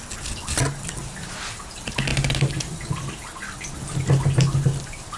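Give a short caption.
Wet clicks and squelches of a California sheephead being filleted and handled with a knife on a wet cutting board, in three short spells.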